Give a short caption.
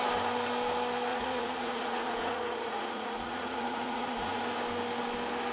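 Hand-held immersion blender running steadily in a tall glass jar, whipping egg, mustard, lemon juice and oil into a thick emulsified dressing. Its motor hum sinks slightly in pitch as it runs.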